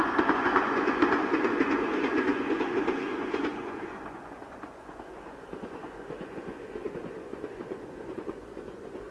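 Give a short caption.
Ichibata Electric Railway electric train running along the track.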